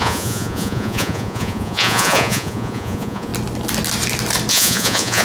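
Yu-Gi-Oh! trading cards and foil booster-pack wrappers being handled on a playmat: short, irregular crinkling and rustling, several separate bursts.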